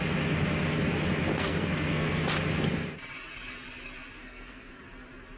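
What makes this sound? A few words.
boat engine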